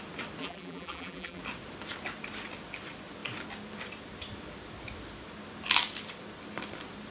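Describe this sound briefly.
Eating with the fingers from a paper food wrapper: quiet chewing and small mouth and finger clicks.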